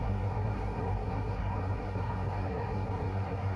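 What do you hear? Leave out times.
Inside a DAF DB250 Lowlander double-decker bus on the move.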